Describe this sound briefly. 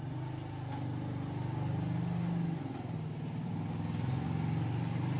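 Small step-through motorbike engine running at low speed as the bike rolls in.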